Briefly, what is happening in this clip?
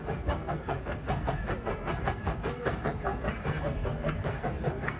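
Coal-fired steam locomotive Dollywood Express #70 working as it pulls a passenger train, its exhaust chuffing in a fast, even rhythm.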